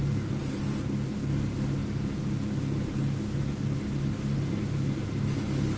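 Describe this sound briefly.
Speedboat's engines running steadily under way, a loud even drone with the rush of water and wind, heard from the helm inside the cabin.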